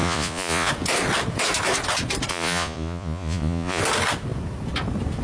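Gunfire from the bow of a patrol boat: a rapid, irregular series of shots through the first three seconds and another burst about four seconds in. Under it runs a steady low rumble of the boat's engine and wind on the microphone.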